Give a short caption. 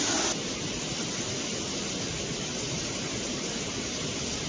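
Steady rushing of a waterfall and mountain stream, a dense hiss of falling water.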